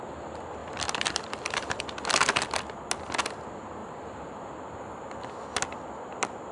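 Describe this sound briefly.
Foil crisp bag of Lay's Magic Masala potato chips crinkling as it is handled and opened, in two spells of loud rustling.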